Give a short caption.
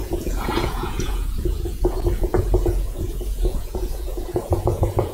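A duster being scrubbed back and forth over a whiteboard, a quick run of short rubbing strokes.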